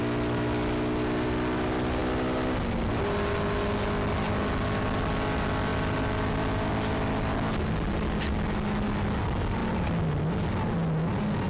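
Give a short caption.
Inside the cabin of a 2007 Honda Civic Si race car at racing speed. The four-cylinder engine revs up hard through the gears with two quick upshifts.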